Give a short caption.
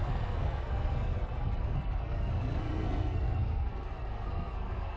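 Ural sidecar motorcycle's flat-twin engine running steadily under way, with wind and road noise.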